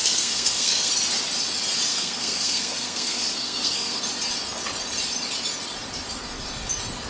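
Seashell wind chimes, hanging strings of scallop and other shells, clinking and rattling together in a dense light tinkle that slowly fades.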